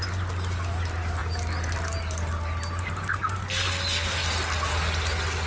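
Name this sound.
frying pan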